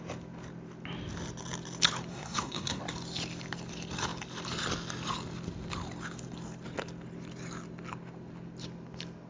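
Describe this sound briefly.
Close-up crunching and chewing of a mouthful of powdery ice, crisp crackling bites coming in bursts with quieter pauses between.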